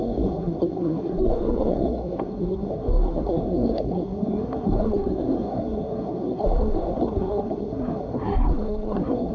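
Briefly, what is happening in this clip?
Muffled underwater rumble and gurgling of water heard through a submerged camera.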